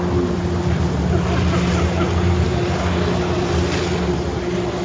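Jet ski engine running steadily as it drives a water jetpack through its hose, a continuous drone over the rush of the water jets spraying.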